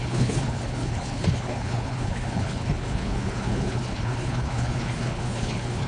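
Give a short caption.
A steady low machine hum, with a few sharp clicks or taps scattered through.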